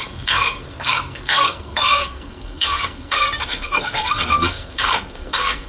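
Metal wok spatula scraping and turning diced dried mushrooms and dried shrimp in a hot wok, in strokes about twice a second. Oil sizzles at medium heat between the strokes.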